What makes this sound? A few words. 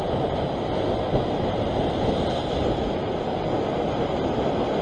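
ocean surf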